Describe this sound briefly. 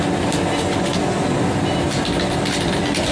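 Fingers typing on a computer keyboard: short, irregular key clicks over a steady low hum.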